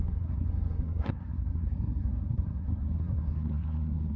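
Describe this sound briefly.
Harley-Davidson V-twin motorcycle engine idling steadily just after starting, with an even, rhythmic pulse.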